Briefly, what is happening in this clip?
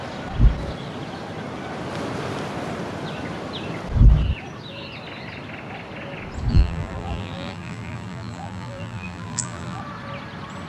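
Small birds chirping and singing over a steady rustle of wind.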